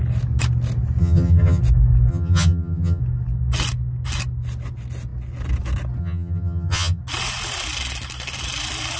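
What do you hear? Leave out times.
Scattered metal clicks of a ratchet and socket working an engine bolt.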